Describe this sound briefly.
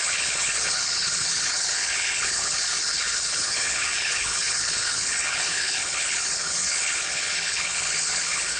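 Small benchtop belt grinder running with the railroad-spike steel blade held against the belt.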